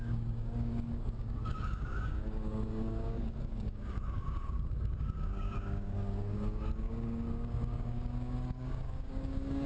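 2005 Mazda RX-8's Renesis twin-rotor rotary engine with an HKS aftermarket exhaust, heard from inside the cabin, revving up and dropping back several times as it is driven hard on track. Tyres squeal briefly twice in the corners.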